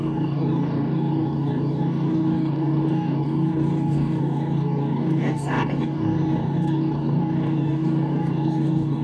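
A steady motor hum holding several fixed pitches, with a brief wavering higher sound about five and a half seconds in.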